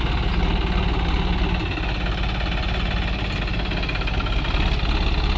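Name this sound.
tractor engine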